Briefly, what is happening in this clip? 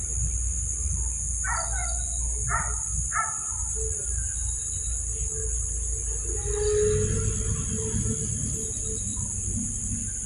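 Outdoor ambience of insects shrilling in a steady high-pitched drone, with a small bird calling in short phrases of quick notes a few times.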